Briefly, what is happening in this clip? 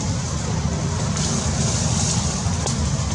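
Steady outdoor background noise.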